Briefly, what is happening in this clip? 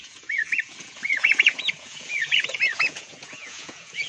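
Month-old hybrid turkey poults (Bourbon Red × Black Spanish cross) peeping.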